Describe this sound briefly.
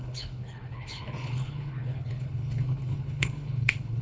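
A parblue opaline Fischer's lovebird fluttering its wings in a wire cage, with several short, sharp sounds.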